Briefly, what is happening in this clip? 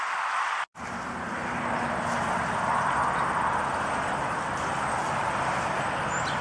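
A motor running steadily with a low hum.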